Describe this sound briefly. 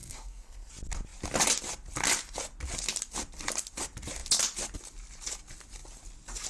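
White slime being squeezed, pressed and stretched by hand, giving a dense run of wet crackles and pops, with several louder flurries along the way.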